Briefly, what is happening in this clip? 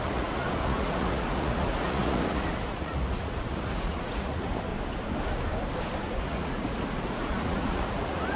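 Baltic Sea surf washing steadily onto the beach, with wind buffeting the microphone.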